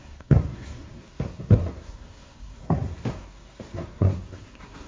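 Footsteps on wooden stairs: a run of about seven heavy, irregularly spaced thuds.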